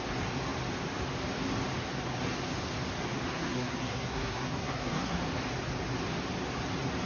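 Steady, even machinery noise of a running kettle chip production line, a low hum under a broad hiss, with no distinct knocks or changes.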